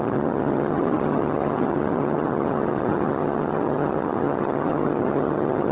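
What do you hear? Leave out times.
Steady rush of fast, flood-high river water pouring through a dam, an even, unbroken noise.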